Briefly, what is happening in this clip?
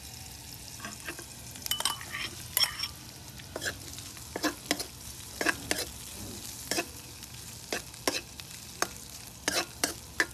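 Garlic and breaded sardine pieces sizzling in margarine in a metal wok, with a metal ladle scraping and knocking against the wok as they are stirred. The knocks are sharp and irregular.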